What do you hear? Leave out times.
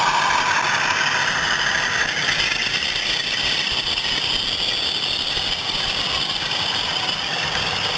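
Model train rolling past close by on garden railway track, its wheels rattling steadily over the rails.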